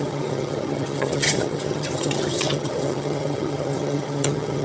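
Light clicks and crinkles of a Gunpla model kit's plastic parts and bags being handled: three sharper clicks, about a second in, near two and a half seconds in and about four seconds in, over a faint steady hiss.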